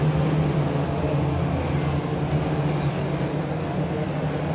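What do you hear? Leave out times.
Several Ministox (Mini-bodied oval racing cars) running together around the track, a steady mixed engine drone whose pitches waver as the cars accelerate and lift through the bends.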